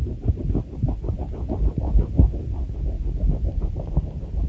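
Low, irregular rubbing and soft tapping from strokes drawn on a tablet touchscreen, picked up by the tablet's own microphone.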